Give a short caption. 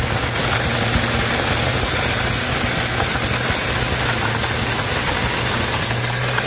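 Homemade corn mill driven by a recycled blender motor, running steadily while its spinning metal paddle smashes dried corn kernels against a strainer screen. It makes a loud, even whirring noise with a steady low hum under it.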